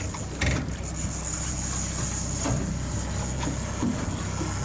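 Boat outboard motor running steadily under a steady high hiss, with a few short knocks from gear on deck.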